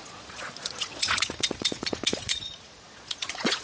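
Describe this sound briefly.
Dogs wading through a shallow creek: water splashing, trickling and dripping in many small irregular splashes.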